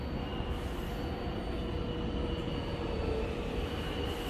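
New York City Subway R160 train in an underground station: a steady low rumble and hum with a constant mid-pitched tone, joined about half a second in by a thin high tone that grows stronger.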